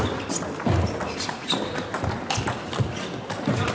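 Table tennis rally: the celluloid-type ball clicking off rubber bats and the table in quick succession, about every half to three-quarters of a second, with the thud and shuffle of the players' footwork on the hall floor. A hall murmur runs beneath.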